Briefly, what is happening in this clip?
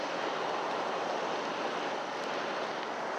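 Steady noisy rumble of a truck-stop diesel fuel island, with a few sharp clicks.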